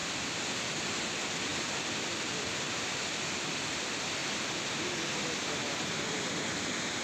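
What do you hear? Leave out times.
Mountain stream in flood rushing: a loud, steady, unbroken noise of fast muddy floodwater.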